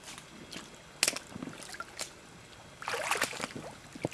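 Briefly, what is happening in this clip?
Shallow pond water splashing and sloshing as someone wades.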